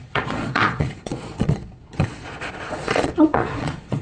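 Bone folder drawn firmly along scored folds in cardstock: dry scraping of the folder on the paper, with several short, sharp strokes, the loudest a little under a second in.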